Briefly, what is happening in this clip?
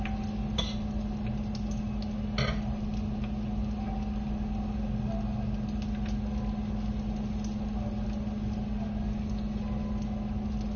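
Dumplings frying in oil in a nonstick pan, a steady sizzle over a low hum. A handful of sharp clicks of plates and utensils.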